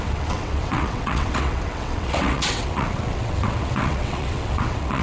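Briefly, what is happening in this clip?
Tennis ball being hit with a racket and bouncing off the wall and the hard tiled floor.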